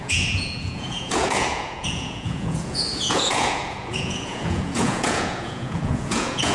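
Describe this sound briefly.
Squash rally.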